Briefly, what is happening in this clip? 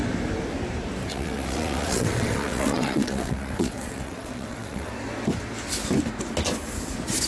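A vehicle engine running with a steady low hum.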